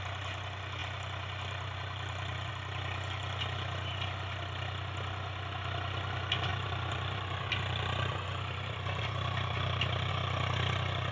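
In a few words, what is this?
tractor engine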